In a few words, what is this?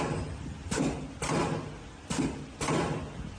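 pipe cutter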